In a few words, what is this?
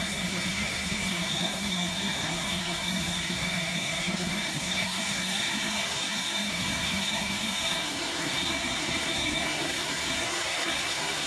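electric motor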